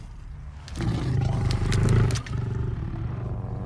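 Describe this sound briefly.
A lion growling.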